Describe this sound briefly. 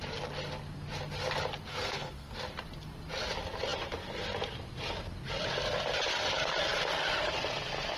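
A small 3D-printed robot's blue plastic airless tires crunching and scraping over gravel, dry leaves and grass as it drives.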